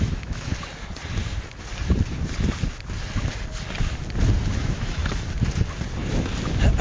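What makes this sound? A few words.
wind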